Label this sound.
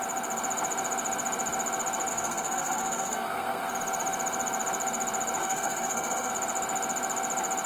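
insect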